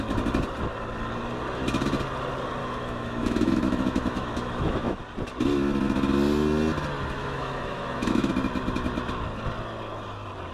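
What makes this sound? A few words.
dirt bike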